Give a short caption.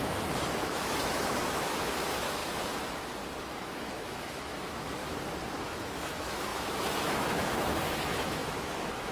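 Soft ocean waves washing onto a beach.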